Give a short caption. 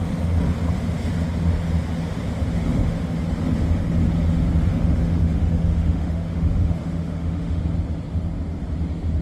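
Wind buffeting the microphone over the rush of a cruise boat's churning wake.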